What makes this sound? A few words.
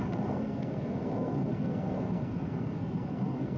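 jet aircraft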